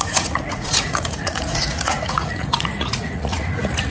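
Golden retriever chewing and biting on a stick of purple sugarcane, with irregular sharp crunches as its teeth tear into the fibrous cane, the loudest about two seconds in.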